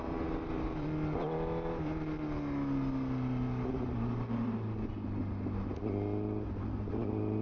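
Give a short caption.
Honda Fireblade's inline-four engine being ridden hard, its pitch repeatedly climbing and dropping as the throttle opens and the rider shifts and rolls off.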